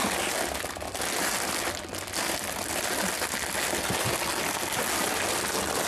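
Clear plastic bag crinkling as hands turn and squeeze the pair of boots packed inside it. There is a sharper crackle at the start, then continuous, uneven crinkling.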